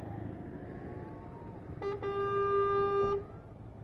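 A vehicle engine runs with a steady low rumble, and about two seconds in a horn sounds one steady blast lasting just over a second.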